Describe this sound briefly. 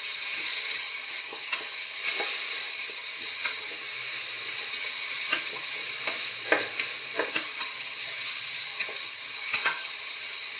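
Chopped onion sizzling in hot oil in a pan, a steady hiss, with a spatula scraping and knocking against the pan in scattered short clicks as the onion is stirred.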